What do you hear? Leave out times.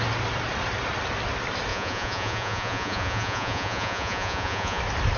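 Steady rain falling, a dense even patter of drops, over a low steady hum, with a few brief louder knocks scattered through.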